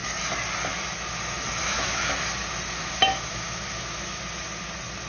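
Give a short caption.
Boiled urad dal tipped into a hot aluminium pot of fried tomato masala and stirred with a wooden spoon.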